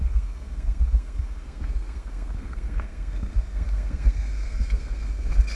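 Alpine slide sled running down the track: a steady low rumble with irregular knocks as it rides over the track, and wind noise on the microphone building near the end.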